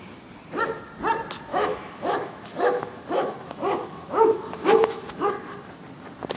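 A dog barking repeatedly, about ten short barks at roughly two a second, starting about half a second in and stopping near the end.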